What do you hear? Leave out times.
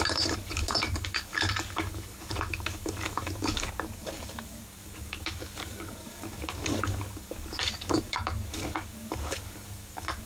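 Metal tools and chainsaw parts being handled, making repeated clicks and knocks.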